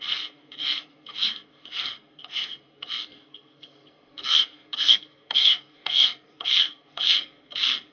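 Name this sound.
hand file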